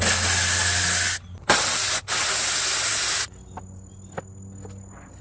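Snap-on cordless ratchet running in three bursts of about a second each, backing out a 10 mm fan-shroud fastener. After that come a few light ticks as the plastic fan shroud is handled.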